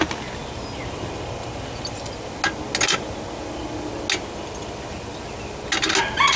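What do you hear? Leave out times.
Pieces of scrap lead sprue dropped by hand into a Lee Production electric lead-melting pot, clinking irregularly against the steel pot and each other as it fills.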